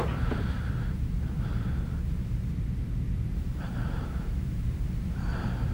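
A person breathing heavily, several slow breaths a second or two apart, over a steady low rumble. A sharp click comes shortly after the start.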